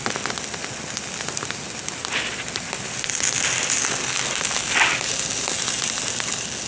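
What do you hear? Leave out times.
Bacon and pork chops sizzling on a fire-heated rock, with the wood fire crackling and popping in dense clicks.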